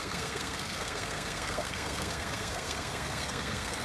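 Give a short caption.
A small waterfall trickling in thin streams from a mossy stone ledge into a still pond, splashing steadily onto the water surface.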